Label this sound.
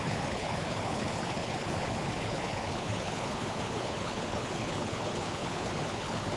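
waterfall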